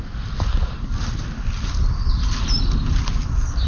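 Low, steady rumble of a bicycle rolling along a dirt path, with tyre noise and wind on the microphone and a few faint ticks.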